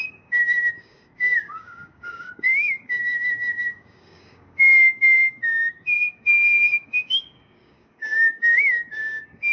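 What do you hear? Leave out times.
A person whistling a tune: clear, high notes stepping up and down in short phrases with brief pauses.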